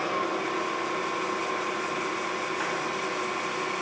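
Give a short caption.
A few clicks and knocks.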